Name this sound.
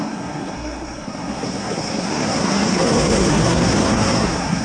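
surf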